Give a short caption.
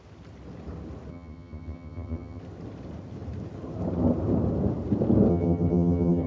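Rain and rolling thunder.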